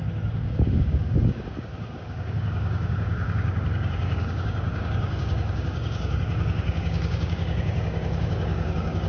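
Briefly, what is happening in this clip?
Diesel-electric freight locomotive DQ 2002 heading a TasRail freight train: a steady low engine drone that grows louder as the train approaches.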